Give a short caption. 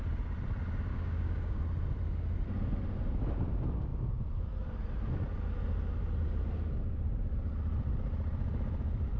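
Honda CRF1100L Africa Twin's parallel-twin engine running as the motorcycle rides along, its note shifting up and down several times.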